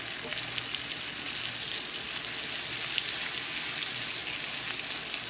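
Tilapia fillets frying in butter in a nonstick skillet: a steady sizzle with many small crackles and pops of spattering fat.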